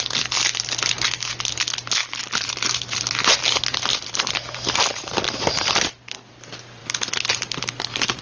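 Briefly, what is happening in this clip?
Foil wrapper of a 2002 Bowman baseball card pack crinkling and tearing as it is ripped open by hand, in a dense run of irregular crackles.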